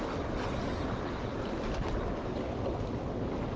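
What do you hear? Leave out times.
Wind on the microphone and choppy sea water sloshing around a small boat.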